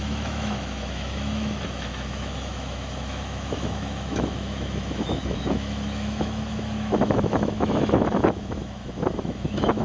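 Jeep Wrangler Rubicon's 4.0-litre straight-six running at low revs as it crawls in reverse over rough ground, with brief rises in revs early on. From about seven seconds in comes a run of sharp knocks and crackles, louder than the engine.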